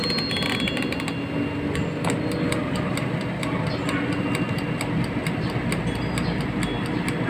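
Air fryer's mechanical timer dial ticking steadily, several ticks a second, after being wound. The sound cuts out briefly near the end.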